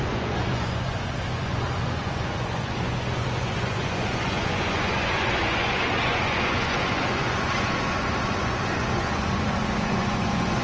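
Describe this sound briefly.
Heavy diesel trucks driving slowly past one after another, engines running steadily.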